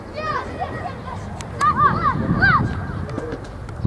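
High, indistinct shouts and calls from players and people by a football pitch: a couple about half a second in, then a burst of several near the middle, over a steady outdoor rumble.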